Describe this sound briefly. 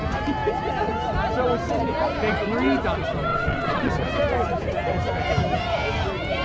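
Many overlapping voices calling out and chattering, with no clear words: women's lacrosse players shouting to each other on the field, with spectators' talk mixed in.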